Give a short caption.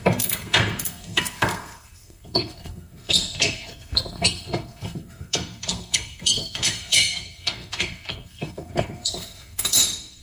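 Hand ratchet clicking as it backs out a 17 mm rear brake caliper bracket bolt.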